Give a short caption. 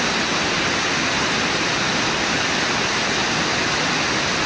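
Steady rushing of the Brooks River's white water at Brooks Falls, an even hiss with no separate splashes standing out.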